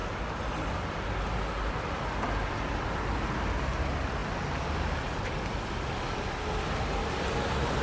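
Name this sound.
street traffic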